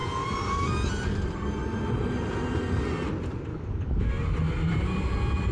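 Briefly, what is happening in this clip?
Rear-loader garbage truck's diesel engine revving up several times to drive the hydraulic packer, with a long rising hydraulic whine as the packer blade cycles. A few sharp knocks come from trash bags and cans going into the hopper.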